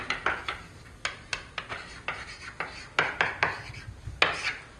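Writing on a classroom board: a run of short, irregular scratching strokes.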